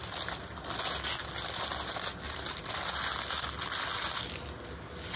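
Plastic packaging crinkling as small clear bags of diamond-painting drills are handled, coming in a few irregular stretches, the longest in the middle.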